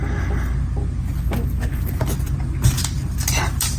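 A stack of Panini Select trading cards handled and thumbed through: faint sliding and rustling with a couple of light clicks near the end, over a low steady hum.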